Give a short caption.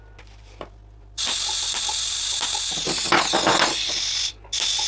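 A steel toggle clamp and small metal parts clicking and clinking as they are handled and set down on a steel welding table, with a few sharp knocks among them.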